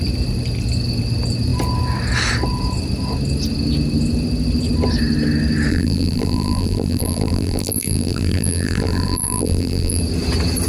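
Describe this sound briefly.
Night insects trilling steadily at a high pitch over a low hum that slowly shifts in pitch, with short mid-pitched beeps coming and going in clusters.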